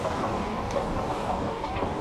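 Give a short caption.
Subway station escalator running: a steady mechanical noise with a faint hum and many small irregular clicks, picked up close while riding it to the top.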